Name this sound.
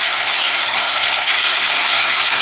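frying chicken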